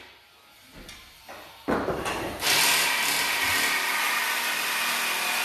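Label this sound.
power tool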